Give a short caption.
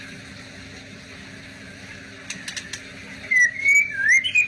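Male white-rumped shama singing.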